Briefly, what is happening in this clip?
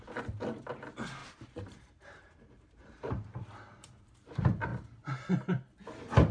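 Irregular metal knocks and clunks as a Citroen C1 gearbox is wrestled up into place by hand, mixed with a man's heavy straining breaths and grunts. It starts quiet.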